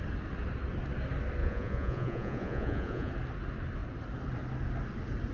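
Road traffic: steady rumble and tyre noise from vehicles on the street alongside, with an engine hum that swells in the middle.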